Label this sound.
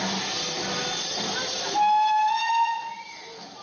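steam locomotive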